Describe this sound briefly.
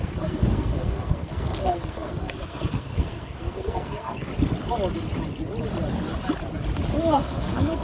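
Gusty wind buffeting the microphone in low, surging rumbles, with faint voices underneath.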